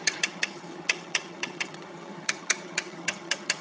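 Chalk writing on a blackboard: an irregular series of about fifteen light, sharp taps and clicks as the chalk strikes the board with each letter.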